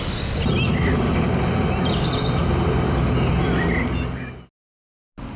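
Birds chirping and calling over a steady low background rumble of the lakeside, fading out to silence about four and a half seconds in.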